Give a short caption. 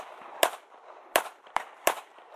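Handgun shots fired on a live-fire range.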